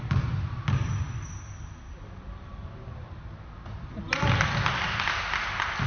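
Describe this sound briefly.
A basketball bouncing on a hardwood gym floor, a few separate thuds as a player readies a free throw, with short sneaker squeaks.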